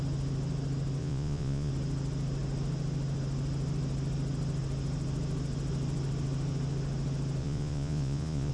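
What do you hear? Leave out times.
Helicopter in flight: its engine and rotor make a loud, steady drone with a strong deep hum that does not change.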